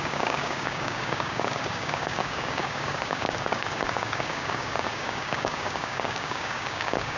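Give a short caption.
Rain falling, with irregular sharp drops hitting nearby surfaces over a steady hiss.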